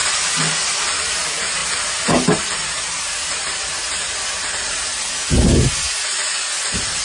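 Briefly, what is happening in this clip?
Bottle gourd greens (lau shak) sizzling and hissing with steam in a hot oiled wok.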